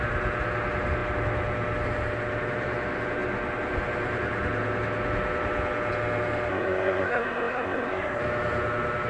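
Steady machine hum from a motor or engine running without change, with several constant tones over a rushing noise.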